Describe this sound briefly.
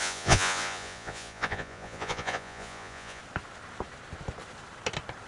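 Wooden spatula tapping and scraping against a nonstick frying pan while stir-frying greens: irregular clicks and knocks.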